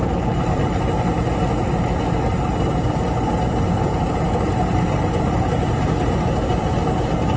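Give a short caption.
Steady mechanical hum of a running household appliance, level and unchanging, with a few faint clicks.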